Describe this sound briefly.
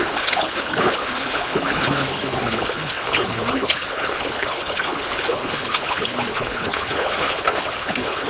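Forest stream running steadily, with scattered small clicks of eating by hand and a thin steady high tone throughout. A few brief low hums of a man's voice break in now and then.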